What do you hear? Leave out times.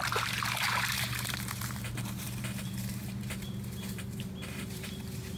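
Small dog wading in shallow lake water at the shore, its paws splashing.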